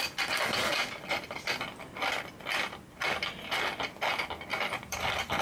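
Print-in-place 3D-printed plastic platform jack being cranked by hand: faint, irregular plastic clicks and rasps from its lead screw and scissor linkage as the platform rises.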